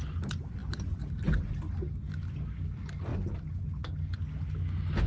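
Steady low hum from the boat, with water lapping against the hull and scattered small clicks and knocks.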